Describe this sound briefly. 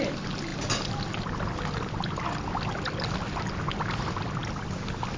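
Battered fritters deep-frying in a wide pan of oil, with a steady sizzle.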